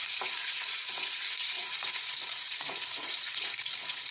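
Garlic, ginger and green chilli sizzling in hot oil in a metal kadhai, with a spatula scraping and stirring across the pan in repeated strokes, about one every half second to second.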